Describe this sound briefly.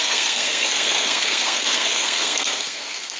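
Hail falling steadily, a dense hiss of pellets striking the ground and nearby surfaces, with a few sharp ticks from close impacts.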